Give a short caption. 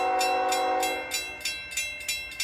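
Locomotive horn sounding a long blast.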